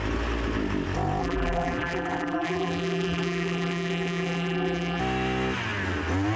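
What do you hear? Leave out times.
Datsu TR550 backpack brush cutter engine: a short burst of running that cuts out.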